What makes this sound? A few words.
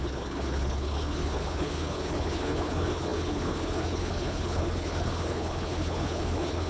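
tractor engine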